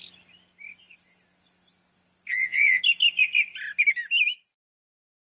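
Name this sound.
songbird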